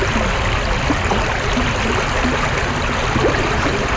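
Shallow creek flowing over a rocky riffle: a faint, steady rush of running water.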